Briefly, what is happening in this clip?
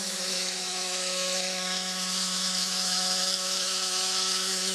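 Plaster spraying machine running: a steady motor hum under the hiss of compressed air blasting mortar out of a hose-fed spray gun onto brickwork.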